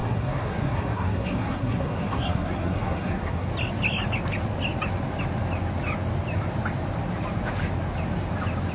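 A large flock of 35-day-old broiler chickens clucking, many short calls overlapping all through, over a steady low hum.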